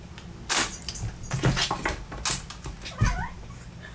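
A pet making several short, sharp sounds in quick succession, the loudest about a second in, while being kept from a toy it wants: it is worked up over the toy held out of its reach.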